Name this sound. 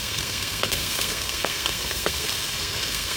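zipper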